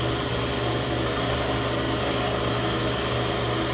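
Skate sharpening machine running, its grinding wheel spinning with a steady hum while the diamond point dresser is set up to dress the wheel.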